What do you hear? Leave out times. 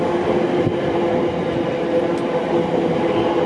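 Class 345 electric multiple unit pulling away from the platform.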